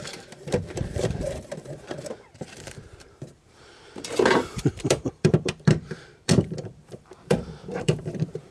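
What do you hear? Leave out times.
Handling noise as loose wiring and trim are pulled about in a van's cab floor.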